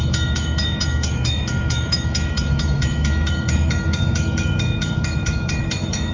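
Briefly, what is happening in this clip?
Railroad grade-crossing warning bell ringing steadily as a diesel freight train approaches, its low rumble growing gradually louder.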